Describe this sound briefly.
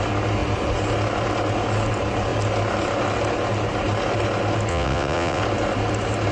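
A steady mechanical hum, with a few faint clicks of a small metal lighter cap being handled and twisted.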